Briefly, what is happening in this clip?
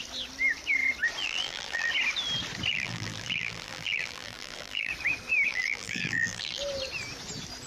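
Birds chirping and singing: clusters of short, quick calls with pauses between them, over a faint steady background hiss.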